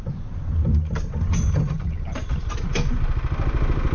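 Small gasoline engine of a line-striping machine running steadily, with scattered sharp clicks over it.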